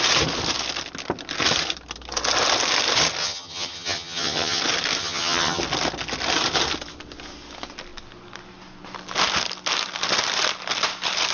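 Clear plastic produce bags crinkling and rustling in irregular bursts as they are rummaged through and lifted out of a refrigerator drawer. A faint steady hum comes in about two-thirds of the way through.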